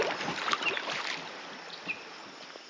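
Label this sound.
water splashing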